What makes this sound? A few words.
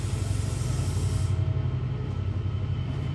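diesel locomotive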